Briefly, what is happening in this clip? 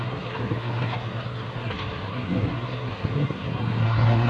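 JCB backhoe loader's diesel engine running steadily, swelling under load several times as the backhoe arm works. A few short knocks and scrapes come from the bucket pushing soil.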